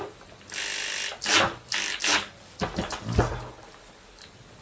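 Draper electric drill's motor and two-speed gearbox run in short trigger bursts: one run of under a second, then three shorter bursts, then a few clicks and a knock as the drill is handled. It is a test run of the rebuilt gearbox, and the repair has not cured the slipping.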